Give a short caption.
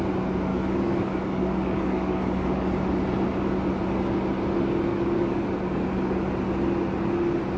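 JCB 3DX backhoe loader's diesel engine running steadily, with a constant droning hum.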